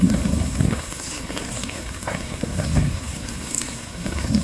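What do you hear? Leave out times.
Ragdoll cat purring faintly while nursing her kittens, a soft low hum in repeating pulses.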